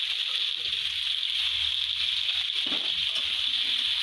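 Pieces of pointed gourd (potol) sizzling in hot oil in a steel kadai, a steady hiss as they are stirred and tossed.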